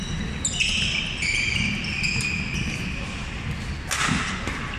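Badminton rally: sharp cracks of rackets striking the shuttlecock, one right at the start, another about three and a half seconds in and another near the end, among high squeaks of court shoes on the hall floor.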